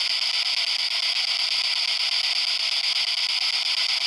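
Spirit box radio sweeping through stations: a steady, loud hiss of static with faint, rapid, even ticks as it steps.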